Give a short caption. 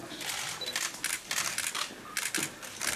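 Press photographers' DSLR camera shutters firing in rapid bursts, sharp clicks coming in quick overlapping clusters throughout.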